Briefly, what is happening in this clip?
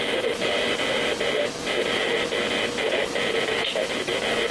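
Electric hair clippers buzzing steadily as they shave a client's head.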